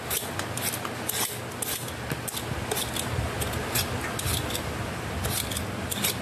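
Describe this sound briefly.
Vegetable peeler scraping strips of skin off a green papaya.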